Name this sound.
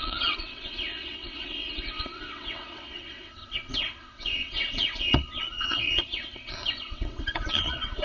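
bird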